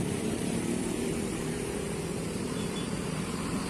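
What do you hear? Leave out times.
A coach bus's engine running as the bus moves slowly past at close range, over steady traffic noise from motorcycles and cars.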